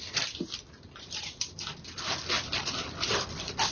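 Packaging and fabric rustling and crinkling in a quick, irregular series of short rustles as a garment is handled and unpacked.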